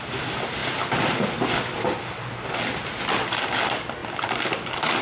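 Plastic bags and wrapping crinkling and rustling in irregular bursts as items are pulled out of a cardboard box.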